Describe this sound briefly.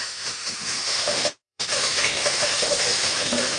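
A steady noise of water.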